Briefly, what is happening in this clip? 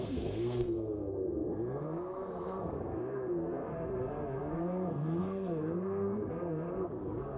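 Two-stroke jet ski engine running hard, its pitch rising and falling over and over as the throttle is worked through turns, with bursts of water spray hissing against the hull.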